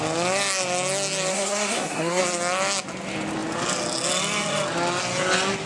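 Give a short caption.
Several dirt-track race cars' engines revving hard together, their pitches wavering up and down as the cars accelerate, lift and shift around the dirt circuit.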